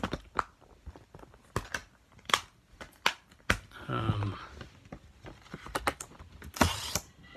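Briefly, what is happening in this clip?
A Blu-ray disc and its plastic case being handled: a string of sharp clicks and snaps.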